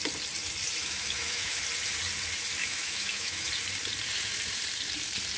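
Marinated chicken tikka skewers sizzling in hot oil in a flat nonstick pan: a steady hiss with scattered crackles as more skewers are laid in.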